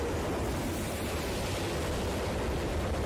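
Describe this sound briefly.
Freight train's covered hopper cars rolling past close by at speed: a loud, steady rush and rumble of steel wheels on rail.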